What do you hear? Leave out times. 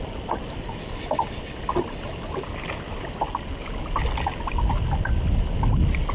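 Lake water lapping against a boat hull in small irregular plinks and slaps.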